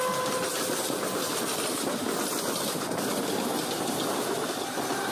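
Electric suburban local train (EMU) running on the rails: a horn blast, slightly falling in pitch, dies away about half a second in, leaving the steady rumble and rail noise of the moving train.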